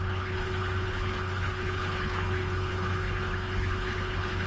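Steady electrical hum with a constant hiss, the background noise of an open computer microphone line; no speech.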